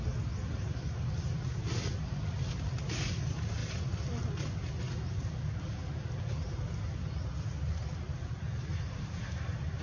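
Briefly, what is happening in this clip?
Steady outdoor background noise: a low rumble with faint voices and a few soft knocks.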